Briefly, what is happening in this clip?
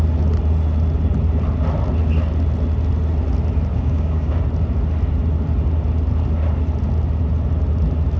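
Shinkansen high-speed train running at speed, heard inside the passenger cabin: a steady, low rumble and rush of running noise.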